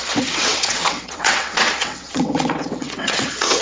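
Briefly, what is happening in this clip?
Paper rustling and shuffling.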